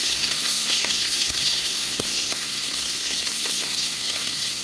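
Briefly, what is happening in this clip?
Chopped green chillies sizzling in hot oil in a steel kadhai: a steady frying hiss that eases slightly, broken by a few sharp clicks.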